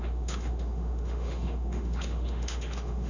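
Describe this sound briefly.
People eating instant noodles close to the microphone: chewing and slurping, with scattered short clicks of chopsticks and a spoon against bowls, over a steady low hum.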